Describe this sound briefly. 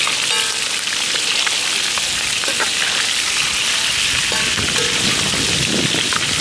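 Large pieces of masala-coated fish deep-frying in hot oil in a wide wok: a steady sizzle with bubbling.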